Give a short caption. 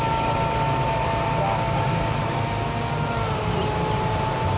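Distant whine of an RC parkjet's Turnigy 2200KV brushless electric motor and propeller in flight. The pitch drifts slowly down for most of the time.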